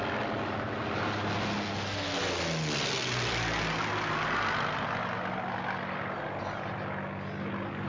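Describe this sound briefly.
Yak-3 fighter's piston engine and propeller running hard in a flying display.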